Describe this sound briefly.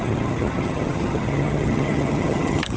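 Steady hum and hiss of store background noise.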